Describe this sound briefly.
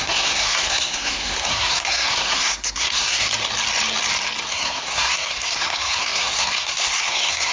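Tefal semi-automatic espresso machine running steadily: a continuous hiss with a rattling buzz that does not let up.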